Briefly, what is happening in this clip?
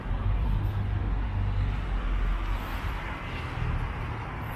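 City street traffic: cars driving past close by on the avenue.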